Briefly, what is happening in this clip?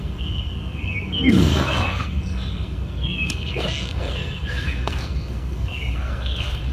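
A steady chorus of rapid, high chirping from night insects. Over it, a man doing push-ups breathes out hard.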